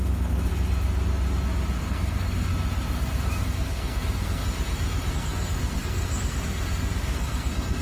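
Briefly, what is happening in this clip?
The diesel engine of an EMD F40PH locomotive running at low throttle as the locomotive rolls slowly past and nearly stops.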